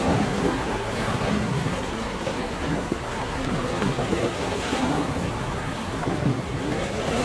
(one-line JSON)
{"title": "Carrer Costa den Josep Macià, 5, 17310 Lloret de Mar, Girona, Испания - Sea hitting big rock", "date": "2018-09-06 16:25:00", "description": "Sea hitting a big rock plato, splashes, rare distance spanish voices.", "latitude": "41.70", "longitude": "2.86", "timezone": "Europe/Madrid"}